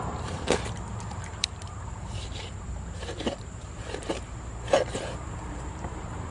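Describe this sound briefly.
Knife scoring a red tilapia on a plastic cutting board: a dozen or so scattered sharp taps as the blade cuts through the fish and strikes the board, over a steady low background rumble.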